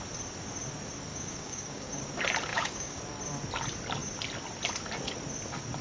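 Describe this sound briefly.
Insects chirping in a steady, evenly pulsing high-pitched chorus.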